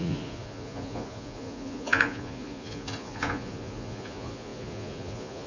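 A few light clicks and taps as a steel plate of nuts and spices is picked up and handled, the loudest about two seconds in and another about a second and a half later, over a steady low hum.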